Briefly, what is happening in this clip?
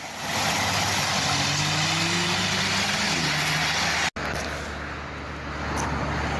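Heavy diesel trucks, among them a Scania tractor unit, driving past with a steady engine drone and tyre noise, in several short clips.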